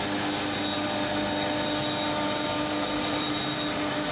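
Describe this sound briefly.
CNC router spindle running at speed with its bit cutting plywood on the HOMMEL HM-2030 VM: a steady whine over a dense hiss of cutting.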